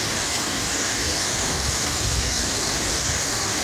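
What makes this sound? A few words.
waterfall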